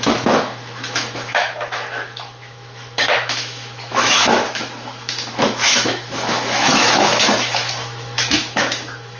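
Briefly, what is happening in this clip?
A dog eating softened kibble from a metal bowl: irregular clinks and scrapes of its teeth and tongue against the bowl, with a few louder knocks.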